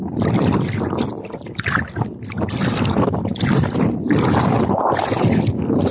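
Shallow seawater sloshing and splashing in repeated surges about once a second, as someone wades through it.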